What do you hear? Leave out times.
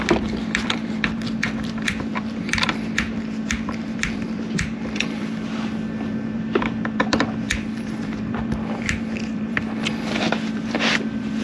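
Hand screwdriver driving a screw through the metal plate of an eye-hook latch into a wooden door jamb.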